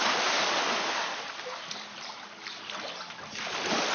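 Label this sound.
waves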